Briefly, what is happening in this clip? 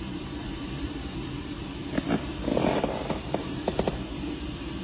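Steady low rumble and hum of a deep-sea submersible's cabin machinery.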